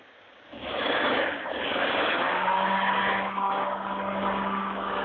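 VW T25 Syncro van's engine running as the van drives over rough off-road ground. It comes in suddenly less than a second in, then settles into a steady drone.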